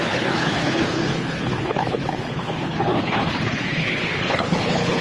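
Motor scooters riding past close by on a town street: a steady engine drone over general traffic noise, swelling again near the end.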